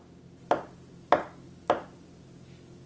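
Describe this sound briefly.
Knife chopping soft avocado on a wooden cutting board.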